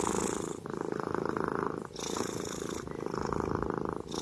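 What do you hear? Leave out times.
A cat purring steadily.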